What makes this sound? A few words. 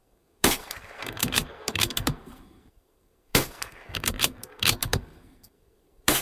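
rifle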